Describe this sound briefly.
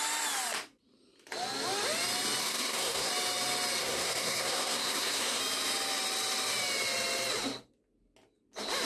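iMax 24 V cordless drill driving a stepped cone bit into wood. The motor whine sags and recovers under load.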